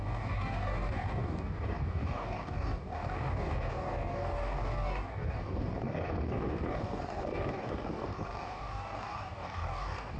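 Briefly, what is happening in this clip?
MTZ Belarus tractor's diesel engine running steadily under load while it pulls a tree out by the roots on a cable.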